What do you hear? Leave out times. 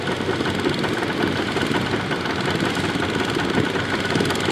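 Single-cylinder diesel engine of a two-wheel tractor (power tiller) running under load as it drives through paddy-field mud. Its note changes abruptly a few times.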